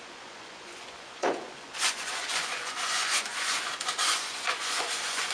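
Paper towel rustling and rubbing against a model rocket's body tube as excess thin glue is wiped off around a freshly glued porthole. Before it, a single sharp knock about a second in.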